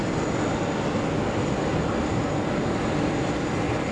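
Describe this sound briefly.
Steady, even roar of an Airbus A380's four jet engines heard from a distance as the airliner rolls along the runway after landing.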